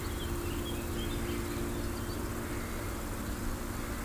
rurberg, hohenhövel, nature and traffic
in the morning time, the crickets in the nearby grass area and the constant traffic here esp. motorbikes in the distant
soundmap d - social ambiences and topographic field recordings
28 June 2010, 12:30